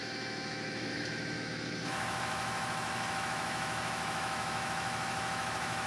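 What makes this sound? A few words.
backhoe engine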